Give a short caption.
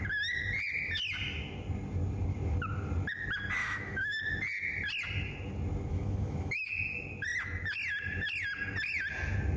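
Cockatiel whistling and chirping in repeated runs of rising and falling notes, with short pauses between them, over a steady low rumble.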